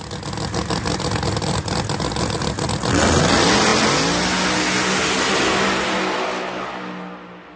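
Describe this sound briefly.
Pro Mod drag-racing car engines revving hard at the starting line in turns.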